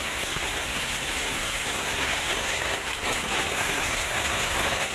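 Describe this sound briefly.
Heavy rain pouring onto a paved footpath and road, a steady dense hiss of falling water.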